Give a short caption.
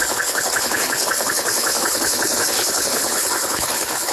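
Carette model 147 toy live-steam engine running: a fast, even mechanical beat from its cylinder and spinning flywheel.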